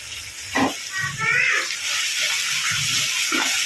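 Sliced onions frying in hot oil in a metal kadai: a steady sizzle, with a few sharp scrapes of a slotted spoon against the pan as they are stirred, one about a second in and a few near the end.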